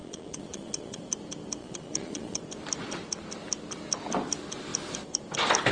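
A clock ticking fast and evenly, about five ticks a second, stopping about five and a half seconds in. Just as it stops comes a short, louder rustle of body movement.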